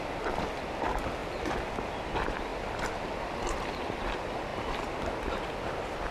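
Footsteps of hikers walking on a dirt forest trail, a soft regular tread at about two steps a second.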